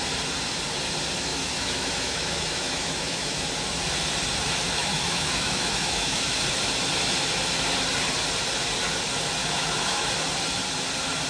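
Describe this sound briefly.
Boeing 777-200ER's twin turbofan engines running steadily as the jet taxis slowly away: a continuous rush with a faint steady whine in it.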